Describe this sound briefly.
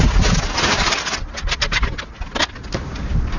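Plastic wrapping on a foam mattress rustling and crinkling as the mattress is shoved up onto a high bunk.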